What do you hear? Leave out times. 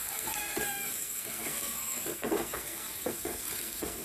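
Minced mutton keema sizzling in a nonstick frying pan as it is fried, while a spatula stirs and scrapes through it in irregular strokes.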